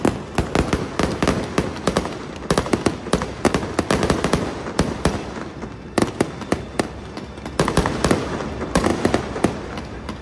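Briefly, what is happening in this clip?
Fireworks going off in a rapid, unbroken barrage of sharp cracks and bangs.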